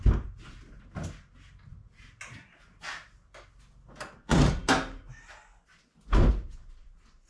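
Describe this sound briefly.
A truck's door being handled and shut.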